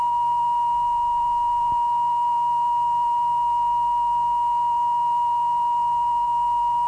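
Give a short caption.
Steady line-up test tone at about 1 kHz, a single unwavering pitch recorded on the tape with colour bars as a reference for setting audio levels.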